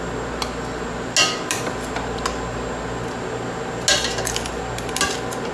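Metal ladle clinking and scraping against a stainless steel pot while scooping out boiled broccoli florets, with two louder clanks about a second in and about three and a half seconds in, and a few lighter clinks.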